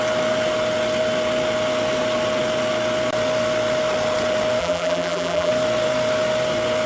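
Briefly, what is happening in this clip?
Bridgeport milling machine running, its cutter milling the rear sight dovetail into a 1911 pistol slide. A steady whine over a hiss.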